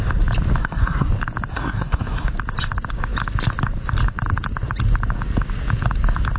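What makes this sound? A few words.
sled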